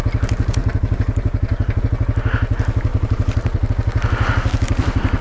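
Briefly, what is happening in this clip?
ATV engine idling, an even, rapid putter that holds steady throughout.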